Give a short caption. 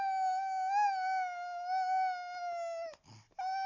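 A month-old baby boy singing.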